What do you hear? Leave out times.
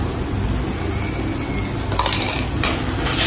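A spatula scraping and tapping in a clay cooking pot as ground spice powder is stirred into cooked gongura leaves, with a few sharper knocks and a faint sizzle.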